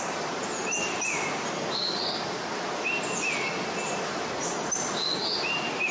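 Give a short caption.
Birds chirping now and then in short, high calls over a steady background hiss.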